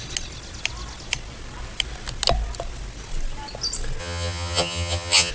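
Sharp metal clicks and taps, about a dozen at irregular intervals, as a steel retaining clip (circlip) is worked back into its groove on a motorcycle's rear-hub sprocket carrier with a metal hand tool.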